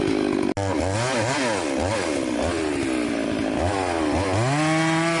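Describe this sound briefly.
STIHL MS 382 two-stroke chainsaw cutting through branches and logs.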